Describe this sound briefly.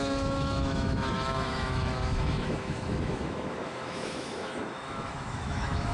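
Twin 80 mm electric ducted fans of an RC A-10 Warthog jet whining in flight.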